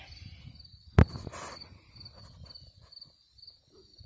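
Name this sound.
cricket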